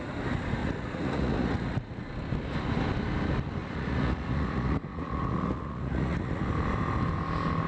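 BMW G 310 GS single-cylinder engine running under way, mixed with wind rushing over the microphone. A steady higher whine joins in about five seconds in.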